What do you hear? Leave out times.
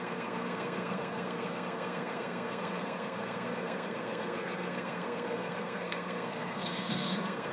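Bench drill press motor coming up to speed and running steadily with a hum.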